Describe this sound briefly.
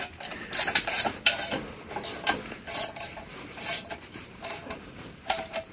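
Ratchet wrench on a long extension tightening exhaust manifold nuts: repeated ratchet clicks and metallic clinks in uneven bursts.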